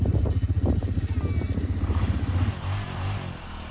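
Small youth ATV engine running with a fast, even pulse. About two and a half seconds in its note drops and softens, with a hiss of wind over it.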